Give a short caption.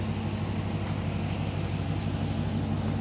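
Dodge Charger engine idling with a steady low drone.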